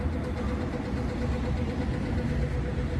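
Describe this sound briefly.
City street traffic: a steady low rumble of bus and car engines.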